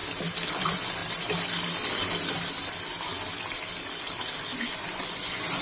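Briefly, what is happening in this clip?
Chicken pieces frying in separated oil in a metal handi pot, sizzling steadily, with scattered knocks and scrapes of a wooden spatula stirring against the pot. The oil coming free of the masala marks the bhuna stage, when the dish is nearly done.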